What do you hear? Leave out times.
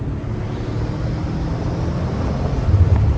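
BMW M5 F90's twin-turbo 4.4-litre V8, fitted with catless downpipes and aftermarket intakes, running while driving, heard from inside the cabin along with road and wind noise.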